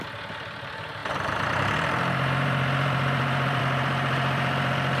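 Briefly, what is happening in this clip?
A John Deere loader tractor's diesel engine idles.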